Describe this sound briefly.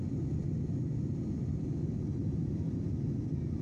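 Airliner cabin noise during the climb after takeoff: a steady low rumble of engines and rushing air with a fainter hiss above it.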